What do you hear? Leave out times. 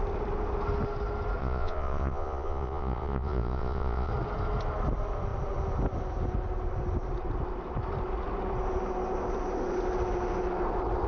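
Super73 RX electric bike under way on a road: a steady whine that slowly rises and falls in pitch with speed, over a constant low wind rumble on the microphone.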